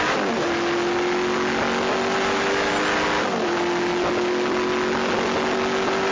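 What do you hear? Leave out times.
Race-prepared Pontiac Trans Am's 700-plus-horsepower V8 at full race pace, heard from inside the cockpit.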